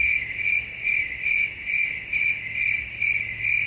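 Crickets chirping in an even rhythm, a little over two chirps a second, over a low steady hum.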